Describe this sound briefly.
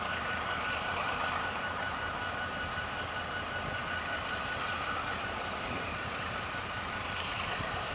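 ALCO RSD16 diesel locomotive approaching from a distance, its engine running steadily.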